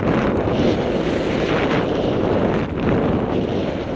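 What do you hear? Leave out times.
Wind rushing over the microphone during a fast downhill ski run, mixed with the hiss of skis through snow.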